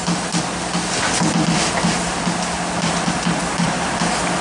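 Chalk writing on a blackboard: a string of irregular sharp taps and clicks as the chalk strikes and lifts, busiest around a second and a half to one and a half seconds in, over a steady low hum.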